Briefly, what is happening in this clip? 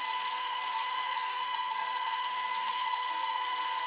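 DIY micro lathe built from a CNC rotational axis, its motor-driven spindle running at steady speed with a constant high whine and fainter higher tones above it.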